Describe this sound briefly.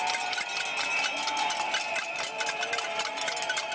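A protest crowd banging pots and pans: a dense, continuous clatter of metal strikes, with whistling and crowd voices over it.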